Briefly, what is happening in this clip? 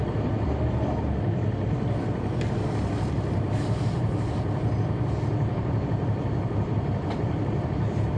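Caterpillar C9 ACERT diesel engine and drivetrain of a 2004 Neoplan AN459 articulated bus running, heard from inside the rear of the cabin as a steady low rumble.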